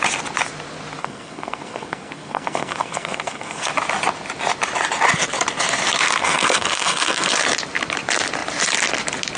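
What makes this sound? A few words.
packaging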